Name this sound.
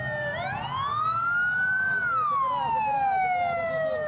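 siren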